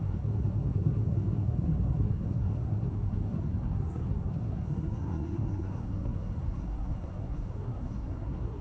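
A steady low rumble by the river, with a small bird giving a quick series of thin, high notes that fall slightly in pitch about halfway through.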